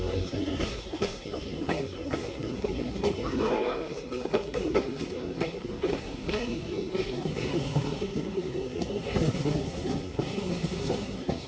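ICF sleeper coach running at speed, heard from its open doorway: a steady rumble with the wheels clicking over rail joints. A short horn blast sounds about three and a half seconds in.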